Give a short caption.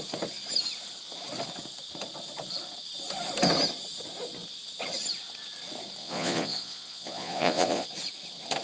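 Modified Axial SCX10 RC rock crawler with a 55-turn motor whirring in short stop-start bursts as it crawls over boulders. Its 2.2 Swamper tyres and chassis scrape and knock on the rock.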